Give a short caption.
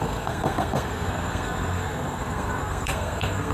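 Sharp finger clicks from a hand playing with a kitten.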